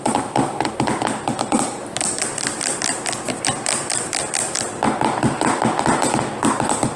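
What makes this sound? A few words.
tapping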